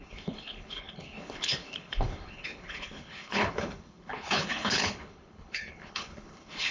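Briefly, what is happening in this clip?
Irregular metal clanks, scrapes and rattles of hand tools and bicycle crank parts being worked in a bench vise, opening with a heavy thump.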